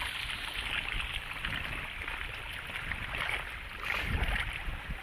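Sea water sloshing and splashing, with wind rumbling on the microphone. There is a louder burst about four and a half seconds in.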